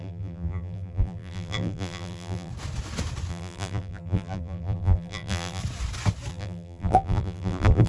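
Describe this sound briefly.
Wooden knocks, thuds and scraping as a plywood settee-seat lid is lifted out and handled, with stretches of rustling.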